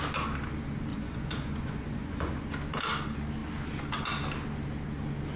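A handful of sharp, irregular clicks and light plastic rattles as a dishwasher's junction-box cover is worked loose by hand, over a steady low hum.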